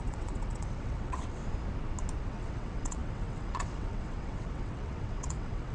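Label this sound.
computer mouse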